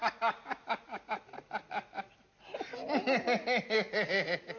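Hearty male laughter in rapid, rhythmic bursts. It breaks off for a moment about two seconds in, then starts again.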